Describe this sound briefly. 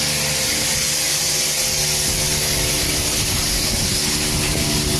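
Self-service car-wash pressure washer: the steady hum of the pump with the even hiss of the high-pressure water jet spraying a quad bike.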